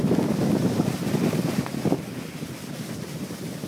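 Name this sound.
wind noise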